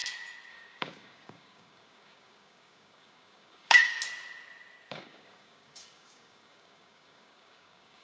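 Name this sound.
baseball bat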